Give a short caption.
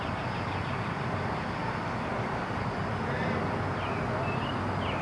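Outdoor ambience.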